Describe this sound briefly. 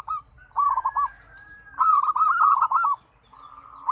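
Zebra doves (perkutut) cooing.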